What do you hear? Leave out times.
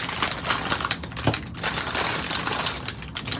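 Clear plastic bag crinkling and rustling as rolls of washi tape are pulled out of it, with a few light clicks as the rolls are set down on the tabletop.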